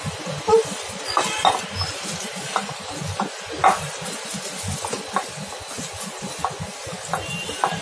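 Hands mixing cauliflower florets in a thick coating of gram-flour batter in a glass bowl: soft squelching and rustling with irregular clicks and knocks of florets and fingers against the glass. The sharpest knock comes about three and a half seconds in.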